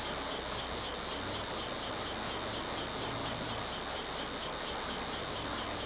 Cicadas sound, Traffic Sound, Agricultural irrigation waterway, Lawn mower
Zoom H2n MS+ XY
Taitung County, Taiwan, 7 September 2014, ~10:00